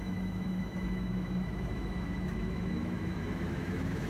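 Class 379 Electrostar electric multiple unit moving off, with a steady rumble and a constant high-pitched tone. From about three seconds in, its traction motors add a whine that climbs in pitch in steps as the train gathers speed.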